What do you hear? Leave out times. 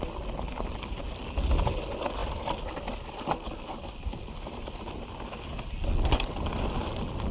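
Mountain bike riding down a leaf-covered dirt trail: tyres rolling and crunching over dry leaves, with the bike's chain and parts rattling and clicking over bumps and wind buffeting the microphone.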